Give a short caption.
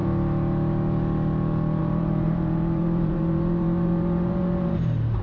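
Subaru WRX STI's turbocharged flat-four engine with an Invidia aftermarket exhaust, heard from inside the cabin: a steady drone at highway cruising speed.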